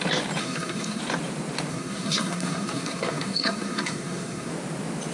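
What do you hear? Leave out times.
Keys jangling and a door lock being worked: a string of sharp metallic clicks.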